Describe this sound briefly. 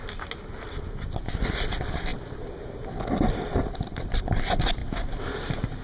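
A hiker's footsteps on a trail.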